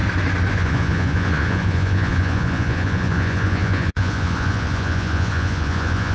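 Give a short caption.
Fendt Farmer 2 tractor's diesel engine running steadily.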